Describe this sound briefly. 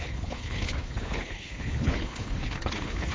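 Transition Sentinel mountain bike being ridden on a dry dirt trail: heavy wind rumble on the microphone over tyres rolling on the dirt, with scattered sharp clacks and rattles from the bike.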